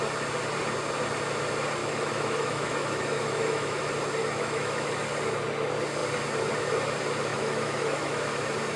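Şahinler IMAT BC18 vacuum pug mill running while extruding clay: a steady mechanical hum over an even hiss.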